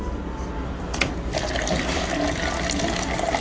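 Water running from a soda fountain dispenser into a paper cup. After a click a little over a second in, a steady stream of water runs into the cup.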